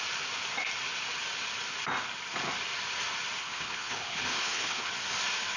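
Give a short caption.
Oil sizzling steadily in a pan as kimchi, vegetables and tofu are stir-fried, with a utensil scraping and knocking against the pan now and then.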